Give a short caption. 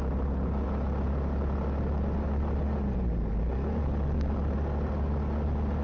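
Bajaj Pulsar 150's single-cylinder engine heard from the saddle while riding. Its revs climb and drop several times with throttle and gear changes, under a heavy low wind rumble on the microphone.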